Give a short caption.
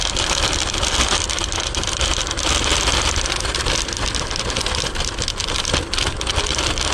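Steady street noise heard while riding a Segway Ninebot ES4 electric scooter: tyres rolling over the road and surrounding car traffic, with a constant deep rumble.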